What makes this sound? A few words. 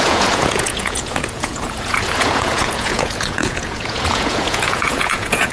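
dog splashing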